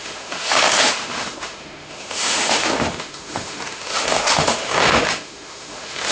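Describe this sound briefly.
Stiff paper pages of a large picture book being turned and handled by a child's hands.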